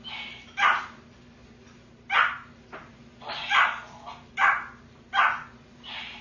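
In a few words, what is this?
dog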